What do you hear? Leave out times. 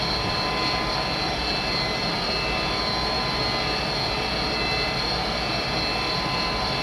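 Vintage Armstrong gas furnace running with its panel off: the draft inducer motor and blower run steadily with a high whine.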